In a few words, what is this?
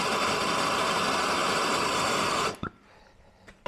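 blowtorch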